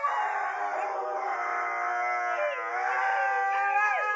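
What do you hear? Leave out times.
Two huskies howling together, their long wavering howls gliding up and down in pitch and overlapping.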